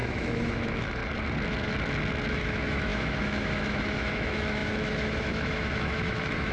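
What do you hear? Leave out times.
Race car engine running hard, heard from inside the cockpit, loud and continuous.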